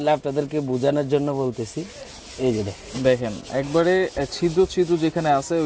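Hand-held plastic scrub brush scrubbing a floor tile and its grout in quick repeated strokes, working dirt out of the tile's small pits. A man talks over the scrubbing.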